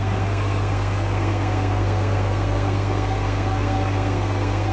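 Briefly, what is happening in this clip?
Crane's engine running steadily as it holds and lowers a steel H-beam on webbing slings.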